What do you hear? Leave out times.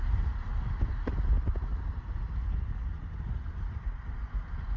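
Loud, low road and wind rumble of a car travelling at speed on a motorway, heard from inside the vehicle.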